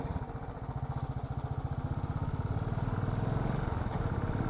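Motorcycle engine running as the bike pulls away and accelerates, its beat quickening and getting gradually louder.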